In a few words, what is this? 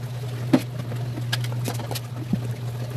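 kitchen containers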